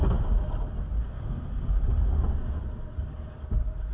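Low, uneven rumble of a stopped Land Rover Discovery 4 with its engine idling.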